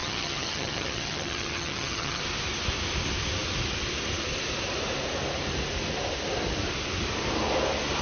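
Self-service car wash high-pressure lance spraying: a steady hiss of water.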